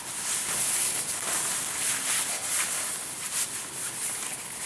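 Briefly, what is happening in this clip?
Close-up rustling and swishing of a necktie's fabric being pulled and slid against a shirt collar as the tie is knotted, with many short scrapes and brushes.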